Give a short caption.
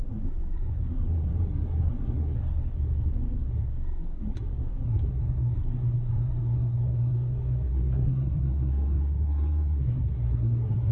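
Western Star truck's diesel engine running under way, heard inside the cab: a loud, steady low drone whose pitch steps down and up a few times as it drives.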